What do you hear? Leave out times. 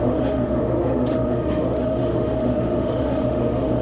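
Eating at a table over a steady background hum: scattered small clicks and mouth sounds of chewing.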